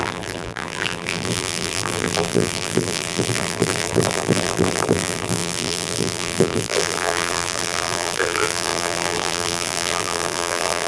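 Hand wet-sanding of a car bumper with 400-grit paper: a run of short, irregular rubbing strokes. About six and a half seconds in, a garden hose starts spraying water over the bumper with a steady hiss.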